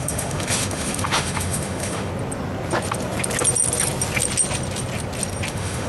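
Small dog's leash and harness fittings clinking faintly as it darts about, in scattered clicks with a denser cluster about three and a half seconds in.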